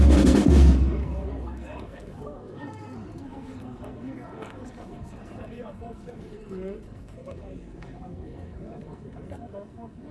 Court-St.-Étienne, Belgique - Fanfare
During the annual feast of Court-St-Etienne, the local fanfare is playing, walking in the streets. This is called : La fanfare de Dongelberg.